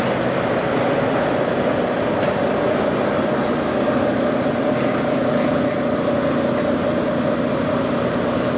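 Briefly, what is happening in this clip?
Peterbilt semi truck's diesel engine idling steadily, heard up close: a loud, unchanging drone with a thin high whine over it.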